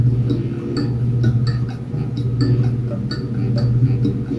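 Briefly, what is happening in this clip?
A clock ticking steadily at an even pace, over a low steady hum.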